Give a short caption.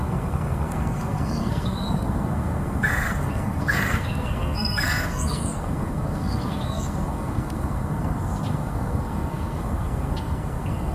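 Wild birds calling over a steady low rumble of outdoor background noise.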